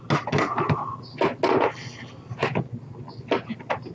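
Hard plastic graded-card slabs clacking and knocking against each other and the desk as they are sorted into piles: about seven short, sharp knocks at uneven intervals.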